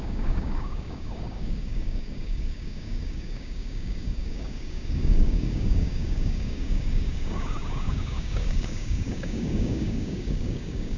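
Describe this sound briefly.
Wind rushing over an action camera's microphone in paraglider flight.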